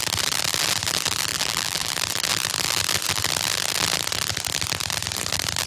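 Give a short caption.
Black Cat Tropical Thunder firework cake's crackling effects: a dense, continuous crackle of countless small pops.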